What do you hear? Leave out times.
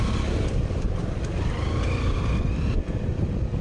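On-board sound of a motorcycle being ridden: a steady low wind rumble on the microphone over the running engine.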